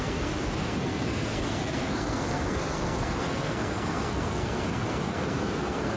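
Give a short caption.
Whitewater rapids of a Himalayan river rushing steadily, an even sound like white noise.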